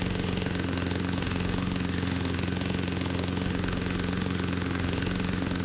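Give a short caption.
Walk-behind gas lawn mower's small single-cylinder engine running steadily at a constant speed with a loud muffler, freshly started after sitting unused for over a year.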